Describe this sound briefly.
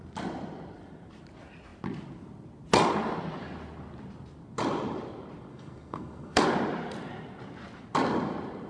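Tennis rally on an indoor court.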